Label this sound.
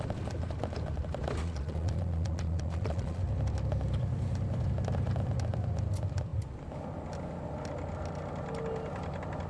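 bus engine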